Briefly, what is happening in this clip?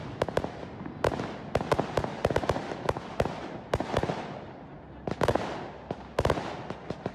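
Fireworks display.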